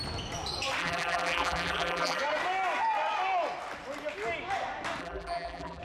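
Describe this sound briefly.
Indoor basketball game on a hardwood gym floor: the ball bouncing and dribbling, sneakers squeaking, and voices calling out, all echoing in the hall.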